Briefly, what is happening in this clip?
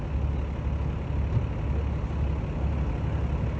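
Steady low rumble of an idling diesel truck engine amid street noise, with no sudden events.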